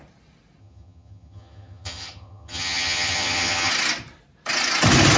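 Ridgid cordless driver driving a screw into a wooden jig fence, running in bursts: a short one about one and a half seconds in, a longer one about a second later, and a louder one near the end.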